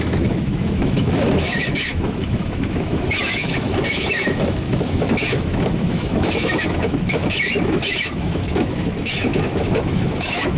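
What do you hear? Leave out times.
1943 Davenport-built steam locomotive running along the track, heard from its cab as a continuous rumble of engine and wheels.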